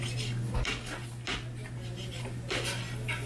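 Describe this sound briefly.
A metal spoon scraping and clinking against a ceramic plate while scooping fried rice, with many sharp, irregular clinks. A steady low hum runs underneath.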